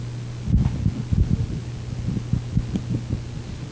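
Steady low electrical hum from the room's sound system, with a run of soft, irregular low thumps and knocks. The thumps start under a second in, the first is the loudest, and they die away before the end.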